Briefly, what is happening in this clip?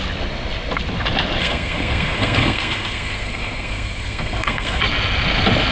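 Rowing boat's oar blades and hull moving through calm water.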